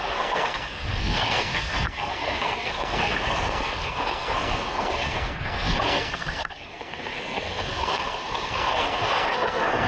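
Skis cutting turns down a steep slope of soft spring snow: a rushing hiss that swells and fades with each turn.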